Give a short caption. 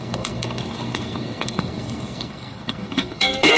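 Small clicks as the plastic and metal parts of a Cafflano Kompresso hand espresso maker are handled and fitted together.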